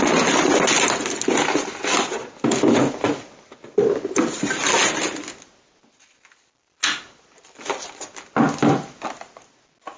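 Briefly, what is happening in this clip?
Cardboard packaging of a drone box being handled.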